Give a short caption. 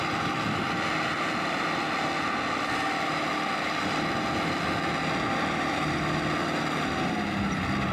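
Farm tractor's diesel engine running hard, hauling a trailer loaded with rice sacks out of a muddy paddy field.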